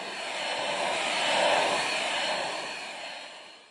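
A small handheld vacuum cleaner running with a steady rush and a faint high whine as it sucks loose hair from a cat's coat. It swells up and fades away again.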